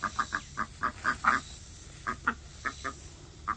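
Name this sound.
duck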